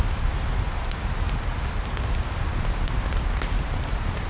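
Bacon sizzling on a rack over a campfire, with irregular sharp crackles and pops from the fire and spitting fat over a low rumble.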